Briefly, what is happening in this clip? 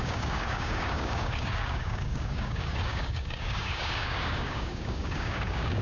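Wind rumbling on a helmet-mounted camera's microphone while skiing downhill.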